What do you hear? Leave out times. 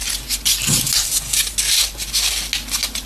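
Folded paper triangle modules rustling and crinkling in short, irregular scrapes as they are handled and pushed into the pockets of a modular 3D origami model.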